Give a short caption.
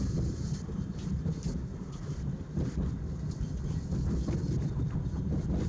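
Tram running along the track, heard from inside the car: a steady low rumble with short clicks and rattles scattered through it.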